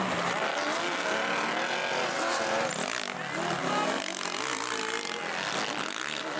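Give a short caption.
Off-road race vehicles, a desert buggy and a trophy truck, with their engines revving up and down as they are driven hard over sand.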